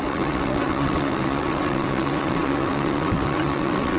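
Steady electric hum of a glass-top cooktop and its cooling fan running under a pan of simmering milk, with one soft tap about three seconds in.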